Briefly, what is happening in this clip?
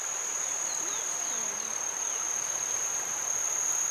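Insects calling: an unbroken high-pitched drone, steady in pitch and level, over a soft even hiss.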